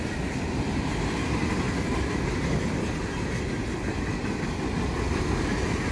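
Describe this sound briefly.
CSX freight train of open-top hopper cars rolling past at steady speed: a continuous rumble of steel wheels on the rails with fine, rapid clicking.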